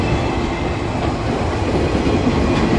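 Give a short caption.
Loaded freight hopper wagons rolling past at close range: a steady rumble and clatter of steel wheels on the rails.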